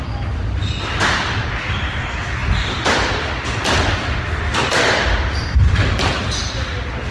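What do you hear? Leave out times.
Squash rally.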